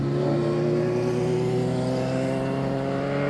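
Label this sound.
motorcycle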